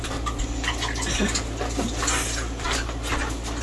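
Mini pig quietly chewing a treat, with faint clicks and two short, low grunts about one and a half and two seconds in, over a steady low room hum.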